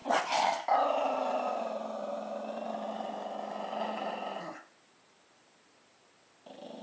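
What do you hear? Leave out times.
Small dog growling in three long, steady growls.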